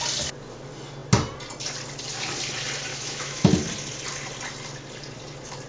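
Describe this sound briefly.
Kitchen faucet running over a piece of cow's foot being rinsed.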